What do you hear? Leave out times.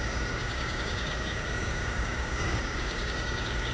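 Small DC motor of a mini water pump running steadily, a constant whine over a low hum.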